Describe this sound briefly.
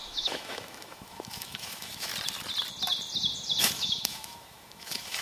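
Dry leaves and sticks rustling and crackling, with scattered sharp snaps.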